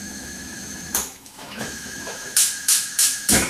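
Gas hob's spark igniter clicking as the burner is lit: one click about half a second in, then a quick run of clicks about three a second near the end while the burner is slow to catch.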